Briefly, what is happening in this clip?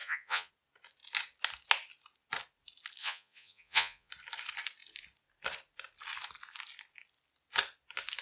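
Clear slime and soft modelling clay squeezed and kneaded by hands, giving a run of small crackles, pops and squelches.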